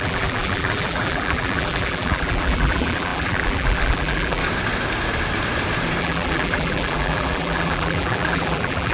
Audio recorded by Hannah Withers and Hudson Withers. Walking on Trail 4, Ouabache State Park, Bluffton, IN. Recorded at an Arts in the Parks Soundscape workshop at Ouabache State Park, Bluffton, IN. Sponsored by the Indiana Arts Commission and the Indiana Department of Natural Resources.
Bluffton, IN, USA